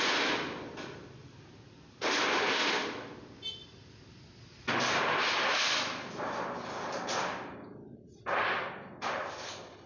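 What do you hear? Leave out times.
Claw hammer striking a galvanized iron sheet folded over a wooden beam.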